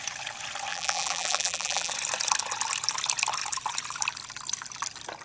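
Running buffer poured from a glass bottle into the outer chamber of a clear plastic electrophoresis tank: a steady splashing stream of liquid with many small bubble pops as the buffer foams, easing off near the end.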